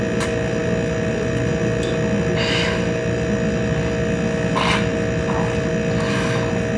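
A steady electrical hum of two held tones, with a few faint clicks, around two and a half and four and a half seconds in.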